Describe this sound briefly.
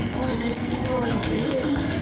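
Children playing street football: faint calling voices, with scattered taps of a ball being kicked and feet running on a dirt road.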